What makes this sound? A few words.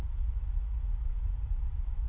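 computer keyboard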